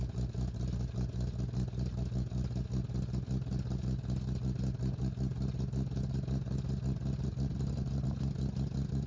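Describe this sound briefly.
A 1974 Ford F-250's 4.9-litre (300 cu in) inline-six is cold-started in about 20-degree cold, heard at the tailpipe.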